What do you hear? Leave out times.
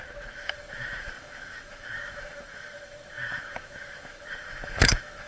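Mountain bike rolling along a dirt singletrack, heard from a camera riding on the bike or rider.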